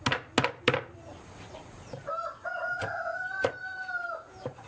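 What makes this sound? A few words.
cleaver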